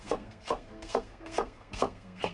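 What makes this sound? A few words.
knife chopping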